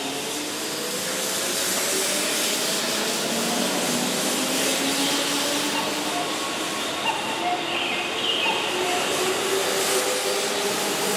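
Keihan 2200-series electric train pulling out of the station and passing close by. Its motors whine in a slowly rising pitch as it gathers speed, over a steady rush of the cars going past.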